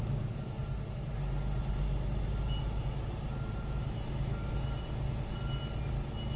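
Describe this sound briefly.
Truck engine running steadily while driving, heard from inside the cab as a strong low rumble.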